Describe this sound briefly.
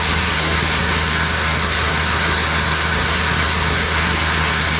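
Chevrolet Suburban's 5.3-litre V8 running at a steady high idle of about 3,000 rpm, heard from inside the cabin. The idle is high because the engine computer has not yet relearned the idle position after a new throttle body was fitted.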